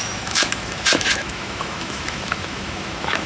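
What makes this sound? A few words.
knife chopping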